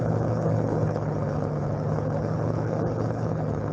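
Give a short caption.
A string trimmer (strimmer) is running at full speed, cutting grass and weeds along a lawn edge.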